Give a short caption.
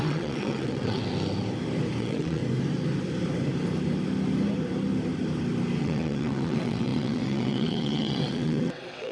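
Cummins diesel engines of Dodge mega trucks running hard in the mud, their pitch climbing again and again as they rev.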